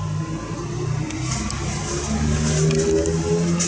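A motor vehicle's engine running on the road outside, its pitch stepping upward in the second half.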